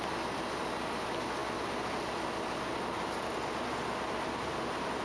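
Diesel passenger railcar standing at the platform with its engine running: a loud, steady, even mechanical noise with no changes.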